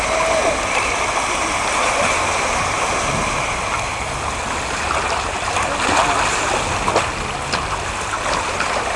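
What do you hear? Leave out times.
Wind buffeting the microphone over small sea waves washing in, with the faint whine of the RC surfer's brushless electric motor rising and falling as it rides.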